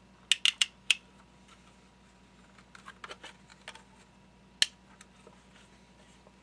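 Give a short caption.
Sharp clicks and clacks as a temperature controller and outlets are handled and pressed into the cutouts of a project-box faceplate.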